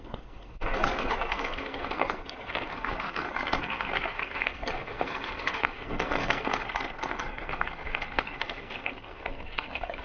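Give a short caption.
Bicycle tyres rolling over a gravel path.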